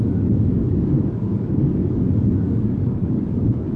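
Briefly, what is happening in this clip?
A steady low rumble with most of its weight in the bass, swelling and easing slightly but without distinct strikes or a pitch.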